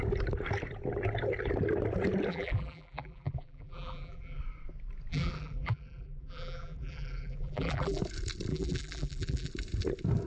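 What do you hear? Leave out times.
Water gurgling and sloshing, as heard by a camera in the sea, with scattered knocks and bubbling.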